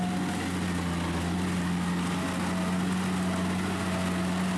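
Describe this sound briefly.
Kubota DC70 combine harvester's diesel engine running steadily under load while it cuts and threshes rice, a constant low drone over the noise of the working machinery.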